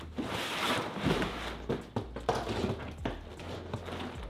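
Plastic packages of soft-plastic fishing lures and cardboard boxes rustling and crinkling as they are handled, with a few light knocks.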